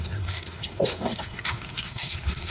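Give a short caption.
Footsteps and shuffling on dry leaf litter.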